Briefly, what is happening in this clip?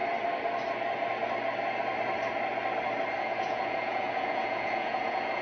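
O scale model trains running on the layout's tracks: a steady whir of electric motors and wheels on metal rail.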